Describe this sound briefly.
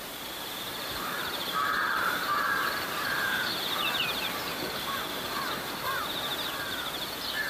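Birds calling and chirping, crows cawing among them, with a thin high trill running behind.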